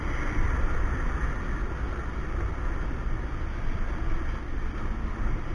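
Street motorcycle running at low speed, a steady low rumble of engine and road noise.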